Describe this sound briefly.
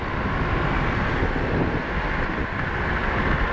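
Steady road noise of riding a motorcycle in city traffic: wind on the microphone over engine and traffic rumble, heaviest in the low end.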